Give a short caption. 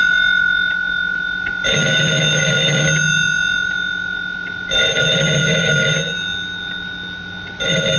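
Old black desk telephone's bell ringing in a repeating pattern.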